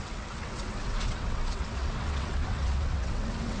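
Heavy rain pouring onto a wet concrete yard, a steady hiss of drops, with a low rumble underneath that grows stronger about a second in.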